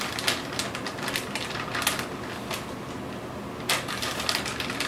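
A small plastic snack bag crinkling and rustling as a hand reaches in, with crunchy chewing: a string of irregular crackles and clicks.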